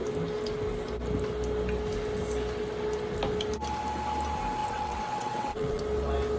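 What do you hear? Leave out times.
Sardine fritters frying in hot oil in a pan, with a steady sizzle. A constant hum and whine come from the induction cooktop, and a few light clicks of the spatula and tongs against the pan.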